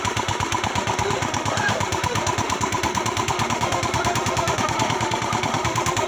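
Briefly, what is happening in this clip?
A small engine running steadily with a fast, even pulse, under faint voices.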